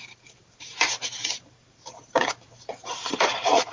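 Soft paper rustling and sliding as a small paper booklet is handled and tucked back into a paper pocket on a journal page, in a few short bursts with sharp taps about a second in and near the end.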